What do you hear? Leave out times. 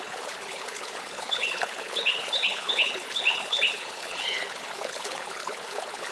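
Nature ambience track of a steady running stream.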